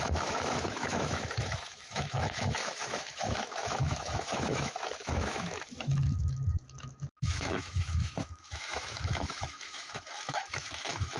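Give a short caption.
Foil-lined bubble-wrap insulation and plastic packaging crinkling and rustling as they are handled and pulled open.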